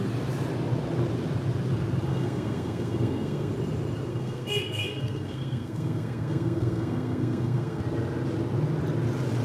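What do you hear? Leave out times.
Steady street traffic rumble.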